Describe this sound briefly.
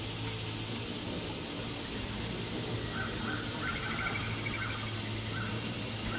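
Steady high-pitched insect drone.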